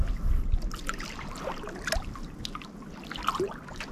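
Lake water lapping against the hull of an inflatable raft, with scattered small splashes and drips.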